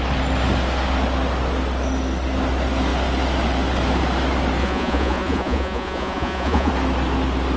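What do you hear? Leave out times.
Sea waves washing and foaming over a rocky shoreline in a steady rush of surf, with wind rumbling on the microphone and a faint steady low hum underneath.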